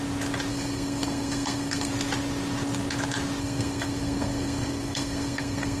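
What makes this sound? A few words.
hand tool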